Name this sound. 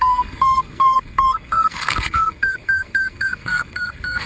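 variometer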